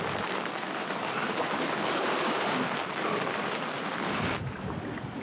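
Steady rushing of rain and wind from a passing squall at sea. The sound changes abruptly about half a second in and again about four and a half seconds in.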